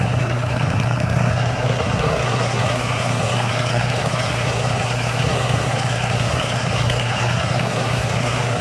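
Second-generation 5.9 Cummins 24-valve inline-six diesel idling steadily, heard at the exhaust tip, with no change in engine speed.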